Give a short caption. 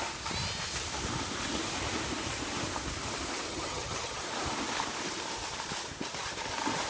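Wind buffeting the microphone from downhill speed, with the rushing hiss of edges sliding over packed snow.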